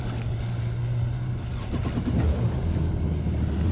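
Yamaha WaveRunner personal watercraft engine running at speed across choppy water. Its steady drone shifts lower about halfway through, under rushing wind and water noise.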